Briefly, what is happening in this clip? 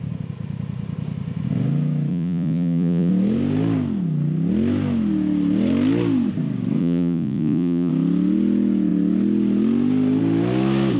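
Side-by-side UTV engine running low.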